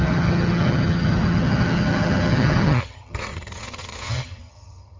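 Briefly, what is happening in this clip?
Yamaha RX-King's single-cylinder two-stroke engine pulling under throttle.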